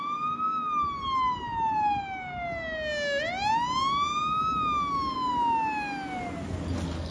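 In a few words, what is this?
fire engine siren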